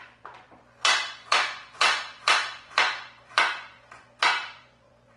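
Kitchen knife chopping through produce onto a cutting board, about ten sharp chops at roughly two a second, with a short pause before a last chop near the end.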